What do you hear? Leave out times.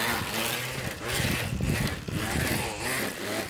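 Cordless string trimmer running and cutting grass.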